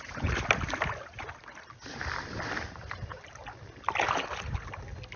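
Choppy lake water lapping and slapping against a plastic kayak hull in uneven swells.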